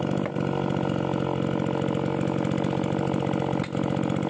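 Stihl 044 two-stroke chainsaw idling steadily, with two sharp knocks of a machete chopping at the tree, about half a second in and near the end.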